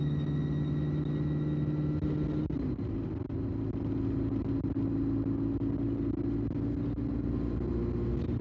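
ADL Enviro 200 Dart single-deck bus heard from inside, its engine and drivetrain running. A high whine sinks slightly and fades out about three seconds in, and the engine then carries on at a steady pitch.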